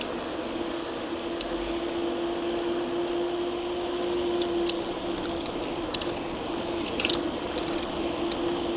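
Steady whine of an electric bike's assist motor while riding, over tyre noise on asphalt, with a few light clicks.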